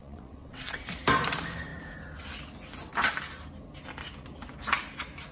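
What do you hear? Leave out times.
A hardcover picture book being handled and opened: a few faint page rustles and soft taps.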